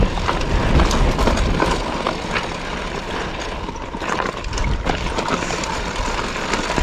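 Mountain bike rolling along a dirt trail: a steady low rumble with irregular clicks and rattles from the bike.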